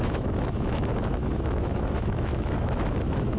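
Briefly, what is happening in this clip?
Harley-Davidson motorcycle's V-twin engine running under way, with wind rushing over the microphone.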